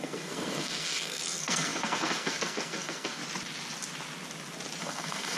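Mountain bike tyres crackling over leaf litter and dirt, with a sharp click and a run of small ticks and clatters, building again near the end.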